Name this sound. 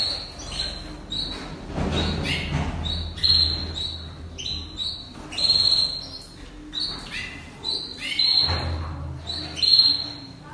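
canary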